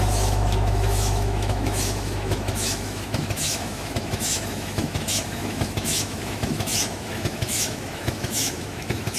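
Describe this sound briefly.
Eraser packing machine running.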